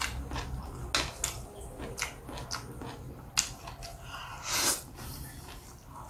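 A person eating instant noodles with chopsticks: wet chewing, lip smacks and small clicks, with a longer slurp of noodles about four seconds in.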